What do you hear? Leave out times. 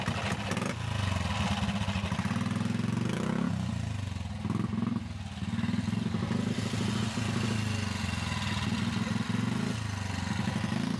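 Vintage trials motorcycle engines running at low revs, the throttle opened and closed in short bursts so the engine note keeps rising and falling.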